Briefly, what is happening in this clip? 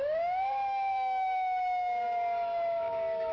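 Fire engine sirens sounding loudly, several tones at once.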